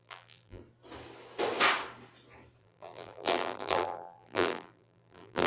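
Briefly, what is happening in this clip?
Kitchen cupboards and cookware being handled: a string of knocks and bangs, doors and pans clattering.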